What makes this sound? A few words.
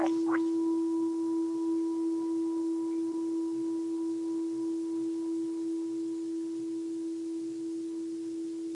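meditation bell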